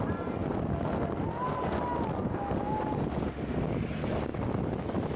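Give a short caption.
Wind buffeting the microphone: a continuous gusty rumble that rises and falls.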